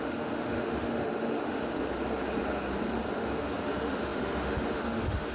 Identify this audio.
Sound effects > Vehicles
Tram passing by at a steady speed in an urban environment. Recorded from an elevated position near the tram tracks, using the default device microphone of a Samsung Galaxy S20+. TRAM: ForCity Smart Artic X34
tram, transport, urban